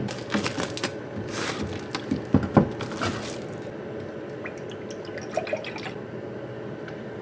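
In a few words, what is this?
water tap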